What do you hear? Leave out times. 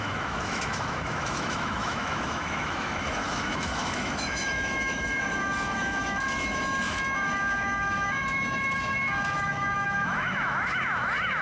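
Emergency vehicle sirens of police cars and an ambulance on a call, over road rumble. The sirens switch back and forth between a fast up-and-down yelp and a stepped pattern of steady tones.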